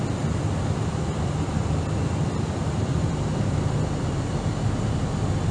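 Steady cabin noise of an Airbus A319 in flight on approach: an even low rumble of engines and airflow with a constant hiss above it and a faint thin high whine.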